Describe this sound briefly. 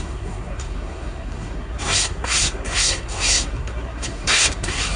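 A muller grinding Prussian blue pigment into linseed oil on a plate: a steady gritty rubbing in circles, with an occasional knock.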